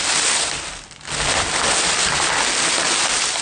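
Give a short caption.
Thin plastic shopping bag rustling and crinkling as it is shaken out, with plastic lure blister packs and soft-bait bags clattering and sliding onto a countertop.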